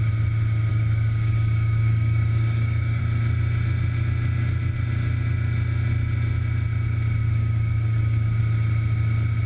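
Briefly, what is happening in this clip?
A vehicle running at speed around a race circuit, heard from a low onboard mount: a loud, steady low drone of engine and road noise, with fainter higher tones that dip slowly and rise again and no sharp changes in revs.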